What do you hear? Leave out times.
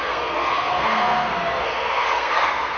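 Arena crowd cheering and screaming steadily.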